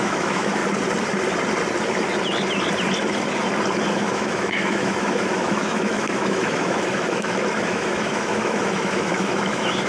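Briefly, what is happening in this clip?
Steady rush of creek water running past a beaver site, with a small bird chirping faintly a few times.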